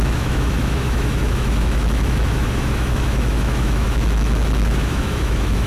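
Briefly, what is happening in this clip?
Steady cockpit noise of a Tecnam P2002 in flight: its four-cylinder Rotax engine and propeller running at a constant setting, heard from inside the cabin as a loud low rumble.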